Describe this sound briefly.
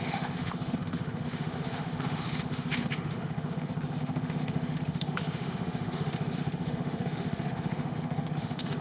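A small engine running steadily at an even speed, a low, fast-pulsing drone, with a few sharp clicks scattered over it.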